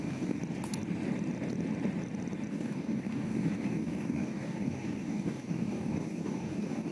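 Steady running rumble of a moving passenger train, heard from inside a closed air-conditioned coach. A light click comes about half a second in and another near the end.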